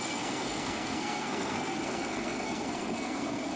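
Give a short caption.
PZL Mi-2 helicopter's twin turboshaft engines and rotor running at power as it lifts off and climbs away.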